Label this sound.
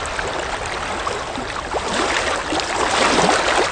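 water waves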